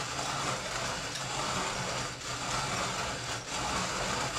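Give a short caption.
Orphan Espresso Pharos hand grinder's conical burrs crunching coffee beans as the handle is cranked steadily.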